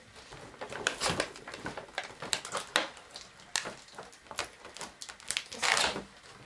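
Stiff clear plastic blister packaging crackling and clicking as it is pulled apart and lifted off a toy truck, with a longer, louder rustle about six seconds in.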